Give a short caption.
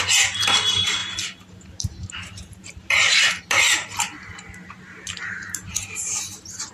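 Metal cutlery scraping and clinking against a plate in irregular clusters of sharp clicks, scooping up the last of a plate of masala noodles.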